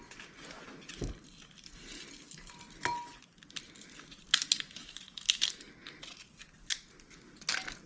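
Dried chili pods, ancho among them, crackling and tearing as they are pulled apart by hand and their seeds cleared out, in irregular short crackles and rustles.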